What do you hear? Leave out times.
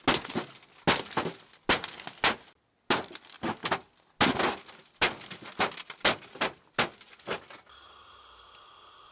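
Lumps of charcoal pouring and clattering into a wire-mesh metal firebox, with a run of sharp separate knocks and cracks as chunks drop and hit one another.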